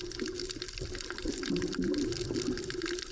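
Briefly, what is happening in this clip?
Underwater sound from a camera held below the surface while snorkeling.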